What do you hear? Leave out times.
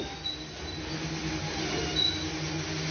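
Loaded freight hopper cars rolling past with a steady low rumble of wheels on rail.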